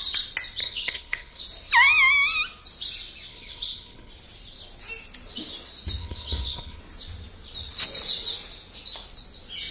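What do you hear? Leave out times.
Indian ringneck parakeet giving short warbling calls.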